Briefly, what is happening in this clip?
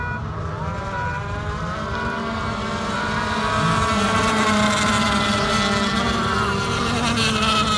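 Gas-engined radio-controlled thunderboat running laps at speed: a buzzing high-revving engine note that swells and glides in pitch as the boat passes.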